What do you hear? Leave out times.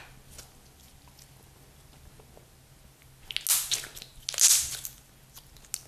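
Blue-and-red slime squelching and crackling as hands pull it from its tub and stretch and fold it.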